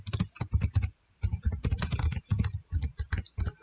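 Typing on a computer keyboard: a quick run of keystrokes, a short pause about a second in, then more keystrokes.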